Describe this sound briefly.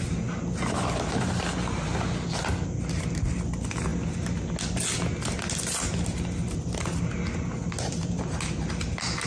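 Foil wrapper of a Pokémon trading-card booster pack crinkling and tearing, with scattered short rustles and taps of cards being handled.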